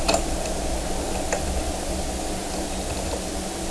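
A few computer keyboard key clicks over a steady low background hum: one key press just after the start, a fainter one about one and a half seconds in, and typing beginning near the end.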